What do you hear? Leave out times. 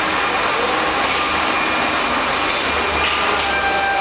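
HOMAG CNC panel-processing machinery running.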